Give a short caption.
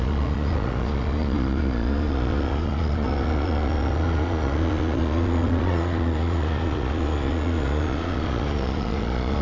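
Can-Am Outlander 800 Max XT ATV's V-twin engine running steadily while riding, its pitch stepping up and down a little with the throttle.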